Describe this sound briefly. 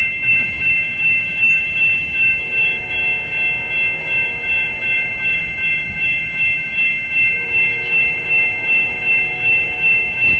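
Freight cars rolling past on the rails with a steady rush and a high wheel screech.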